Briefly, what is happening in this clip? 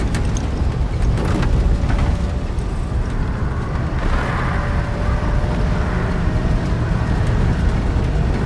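A pickup truck approaches and drives past.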